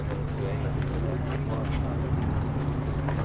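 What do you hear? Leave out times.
A car engine idling steadily under the chatter of a crowd of people talking.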